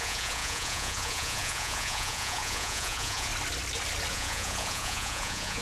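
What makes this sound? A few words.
stream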